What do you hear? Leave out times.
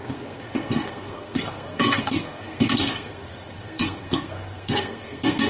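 Popcorn kernels popping in a covered kadai with a glass lid.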